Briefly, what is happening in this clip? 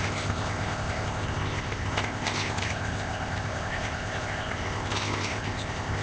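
Small engine of a walk-behind rice reaper running at a steady speed as it cuts standing rice.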